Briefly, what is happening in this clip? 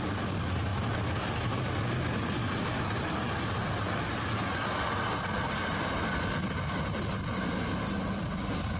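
Long container freight train passing close by.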